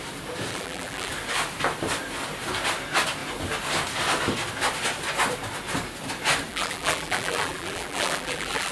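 A person panting in quick, irregular breaths.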